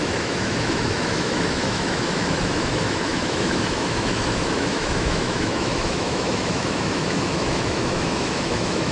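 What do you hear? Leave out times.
Steady rush of a small rocky mountain stream running over stones.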